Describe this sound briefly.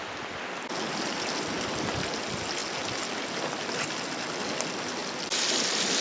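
Steady hiss of rain, alternating with onions and burger patties sizzling in a skillet over a campfire. The hiss jumps louder and quieter at a few sudden changes, with a few sharp clicks.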